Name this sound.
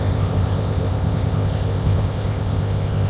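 truck engine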